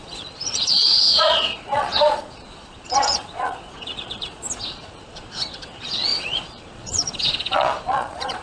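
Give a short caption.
Small finches twittering and calling: short high chirps and quick trills in scattered bursts through the whole stretch, with a few lower calls mixed in.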